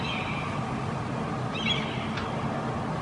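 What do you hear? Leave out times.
Common gulls calling in three short runs of high notes, over a steady low background rumble.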